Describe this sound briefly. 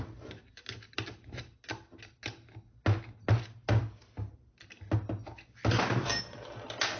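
Irregular clicks and knocks of small steel valve parts, pins and hand tools being handled against a TH350C transmission valve body casting and the workbench during disassembly.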